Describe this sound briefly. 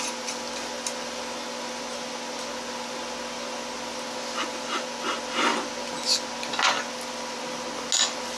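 Scattered small clicks, taps and light scrapes of light bulbs being handled and twisted into the sockets of an antique three-bulb lamp. The clicks come sparsely.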